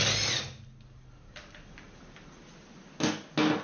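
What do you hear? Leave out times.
Car dismantling work: scattered clicks and knocks of tools on plastic trim and panels.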